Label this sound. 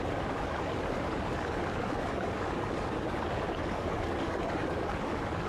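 aquarium filter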